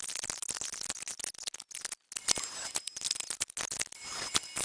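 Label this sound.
sander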